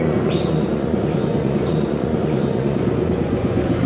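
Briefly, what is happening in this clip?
Bus engine running with a steady low hum, while crickets chirp in the background.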